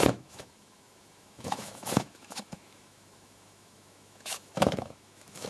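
Fireworks being handled in their cardboard selection box: cardboard tubes and plastic-wrapped packs rubbing and knocking against each other in four short bursts of rustling and scraping.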